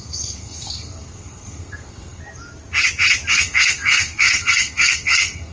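Magpie chattering in alarm, a run of about ten harsh, rasping notes at roughly four a second starting about halfway through: scolding the cat. Faint chirps of small birds before it.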